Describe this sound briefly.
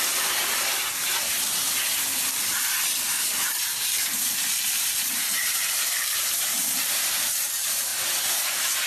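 Garden hose pistol-grip spray nozzle spraying water onto an engine bay: a steady hiss of spray splashing on the engine parts.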